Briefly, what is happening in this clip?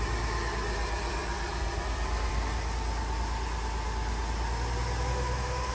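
2009 Mercedes-Benz ML350's V6 engine idling steadily, running again after a new fuse box replaced the burnt-out one that had kept it from starting.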